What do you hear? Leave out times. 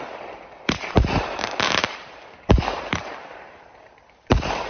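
Consumer aerial fireworks going off.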